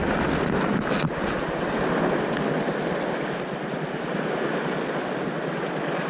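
Steady wash of the sea against the rocks, a soft even rush. A couple of sharp clicks come about a second in.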